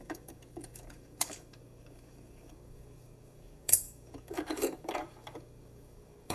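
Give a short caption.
Small metal parts and tools clicking and clinking as a Singer Simple sewing machine is taken apart by hand around its needle plate.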